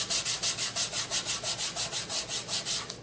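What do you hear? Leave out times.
Fingertips rubbing rapidly back and forth over microfine glitter stuck to adhesive tape on a card front, burnishing the glitter down.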